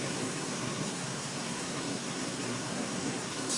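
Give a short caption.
Steady machine noise in a woodworking shop.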